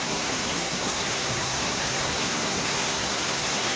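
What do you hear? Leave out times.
Loud, steady rushing of a muddy floodwater torrent surging down a street, mixed with heavy rain.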